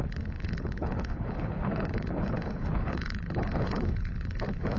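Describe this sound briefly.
Wind buffeting the microphone of a bike-mounted camera as the bicycle rolls along asphalt, with a steady low rumble and many scattered knocks and rattles over bumps and cracks in the road.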